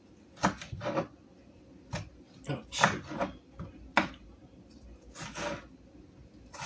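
Kitchen knife chopping a cucumber on a plastic cutting board: uneven knocks of the blade through the slices onto the board, about once a second.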